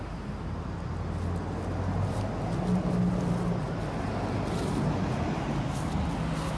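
A motor vehicle's engine hum passing nearby, building to its loudest about two and a half seconds in and then easing off. Faint scattered clicks sound over it.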